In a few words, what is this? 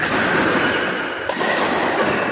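badminton racket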